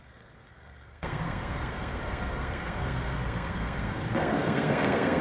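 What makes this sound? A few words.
skateboard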